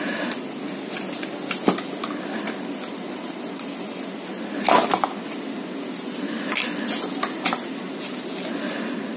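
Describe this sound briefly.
Plastic headband and strap clip of a watch-repair head magnifier handled by hand.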